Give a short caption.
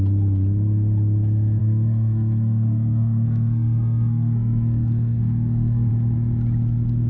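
ATV engine running while driving.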